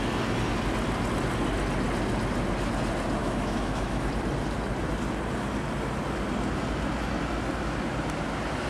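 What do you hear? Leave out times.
Heavy diesel trucks and container tractor-trailers passing on a busy road.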